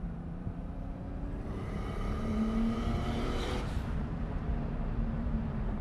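Turbocharged engine of a BMW 2002 with an E30 engine swap, heard from inside the cabin while driving. Its note climbs under throttle for a couple of seconds, with a hiss over the top, then drops about four seconds in and settles to a steady cruise.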